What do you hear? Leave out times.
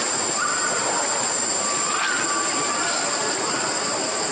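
Steady high-pitched insect drone, with a few short chirps and several sharp clicks scattered through.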